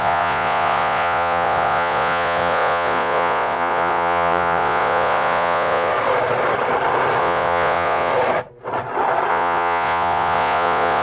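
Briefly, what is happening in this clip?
Power saw ripping a thick wooden slab lengthwise, a continuous loud cutting noise as the slab is fed through.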